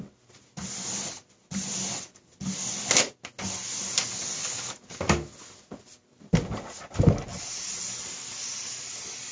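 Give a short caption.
Felt-tip markers, several held between the fingers of both hands, scribbling across a large paper pad.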